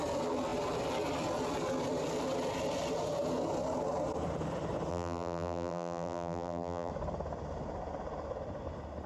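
Helicopter flying overhead, its steady rotor and engine noise fading as it moves away over the last few seconds.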